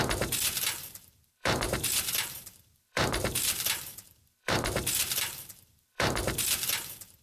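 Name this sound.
sound loop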